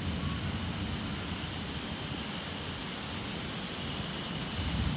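A steady, high evening chorus of insects such as crickets, under a low rumble of wind buffeting the microphone. The wind strengthens near the end as the pre-storm breeze picks up.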